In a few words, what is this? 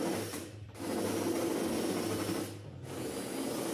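power tool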